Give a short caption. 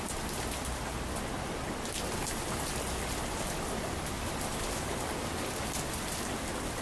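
Steady rain.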